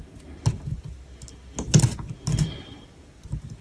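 Light plastic clicks and knocks as action figures and toy barbecue pieces are handled and moved: about five short taps, the loudest about halfway through.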